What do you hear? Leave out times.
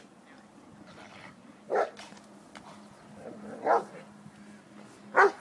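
Komondor guard-barking at a man while lunging on its line.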